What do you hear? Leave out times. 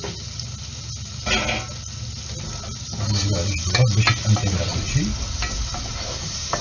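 Wooden spoon stirring and scraping chopped tomato and green pepper in a metal pot on a gas stove.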